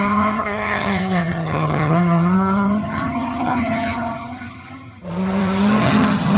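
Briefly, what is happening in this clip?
Ford Escort Mk1 historic rally car driven flat out, its engine revs climbing and falling back again and again through gear changes and braking for corners.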